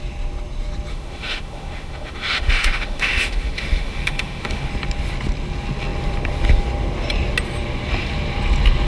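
Chairlift ride: wind rumbling on the microphone over a steady mechanical hum from the lift, with scattered light clicks and knocks. It grows louder near the end as the chair comes into the top station.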